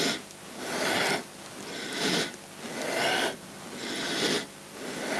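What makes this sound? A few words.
breathing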